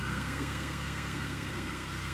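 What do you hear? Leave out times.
John Deere 3350's six-cylinder diesel engine working under plough load, pulling a reversible plough, its pitch rising and falling with the load.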